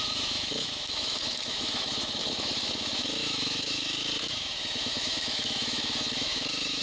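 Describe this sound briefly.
Enduro dirt bike engine heard from on board, its revs rising and falling as it rides down a rocky trail, with stones and gravel crunching and clicking under the tyres.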